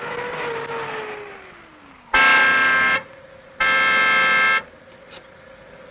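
A car pulling up, its engine note falling as it slows, then its horn sounding twice, two steady blasts of about a second each with a short gap between.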